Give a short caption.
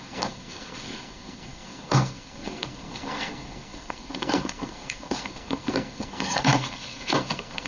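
A cardboard product box being opened and unpacked by hand.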